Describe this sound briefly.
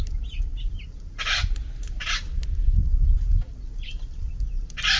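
Small finches feeding in a seed tray right beside the microphone: a scatter of sharp taps and cracks as they peck and shell seed, over a low rumble of the feeder being jostled. A few faint short chirps come through as well.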